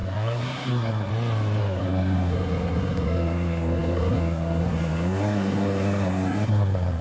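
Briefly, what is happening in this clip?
Jeep CJ engine revving hard under load as it crawls up a steep dirt slope. Revs rise and fall with the throttle.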